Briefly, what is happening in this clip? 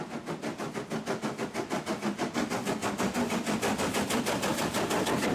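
Steam locomotive working hard.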